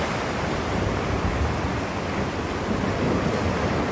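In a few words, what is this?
ambient noise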